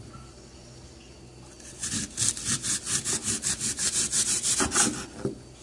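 Coarse-toothed handsaw sawing through a half apple in quick back-and-forth strokes, about six a second. The sawing starts about one and a half seconds in and stops about a second before the end.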